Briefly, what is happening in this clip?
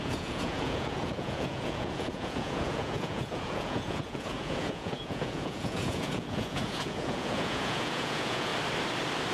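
Durango & Silverton narrow-gauge steam train running: steady noise of wheels and cars on the track.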